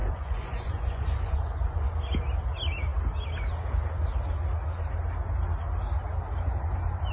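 Small birds chirping: a cluster of short, high, sliding calls in the first half and one more near the end, over a steady low rumble and hiss.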